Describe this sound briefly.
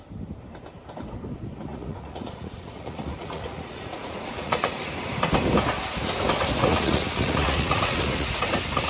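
An eight-car JR Shikoku 8000 series electric limited-express train passing close by, wheels clacking over the rail joints.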